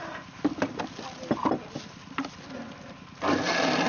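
Plastic cups and containers knock and click as they are handled. About three and a half seconds in, an electric countertop blender switches on and runs steadily.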